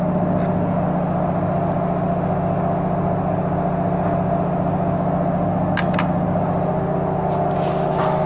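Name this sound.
wrench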